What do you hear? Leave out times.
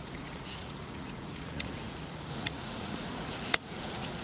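Fire hose stream spraying water onto a burned-out truck cab and car, a steady rushing hiss over the low hum of an engine running.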